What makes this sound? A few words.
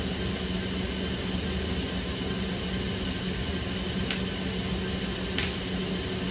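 toy forklift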